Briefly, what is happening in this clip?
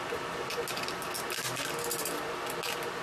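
Scattered light clicks and taps from the plastic case and dial of a wall clock as it is handled and fitted together, about a dozen of them, irregularly spaced.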